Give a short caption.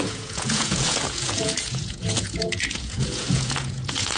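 Plastic stretch wrap crinkling and rustling as it is handled and pulled around wrapped objects.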